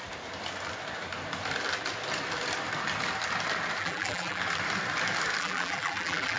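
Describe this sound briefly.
HO-scale model of the ÖBB CAT double-deck train running on layout track: a steady whirr of wheels and motor dotted with fast little clicks over the rails, growing louder as the train comes closer.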